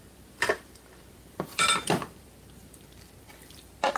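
A serving spoon knocking and clinking against cookware: one knock just under a second in, then a quick cluster of several clinks around two seconds in.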